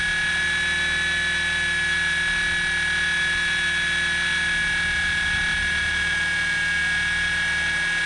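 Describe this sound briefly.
KDS 450 electric RC helicopter in flight, heard through its onboard camera: a steady high whine from the motor and rotor.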